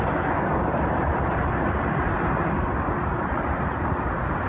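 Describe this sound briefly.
Steady rushing outdoor noise with an uneven low rumble, the sound of wind on the phone's microphone.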